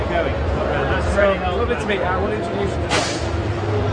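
The CO2 gas cartridges of two F1 in Schools model race cars being pierced at the launch, a short sharp hiss of gas about three seconds in, over crowd chatter.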